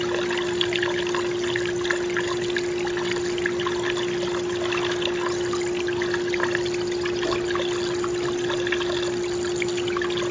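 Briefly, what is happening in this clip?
Water trickling and lapping, under a steady unchanging hum.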